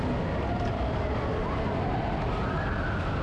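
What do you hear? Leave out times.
Powered coaster train running along its track.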